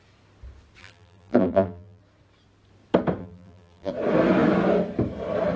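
Glass storage jars with wooden lids handled and set on a shelf: sharp knocks about one and a half seconds and three seconds in, then a steady scraping rush lasting nearly two seconds.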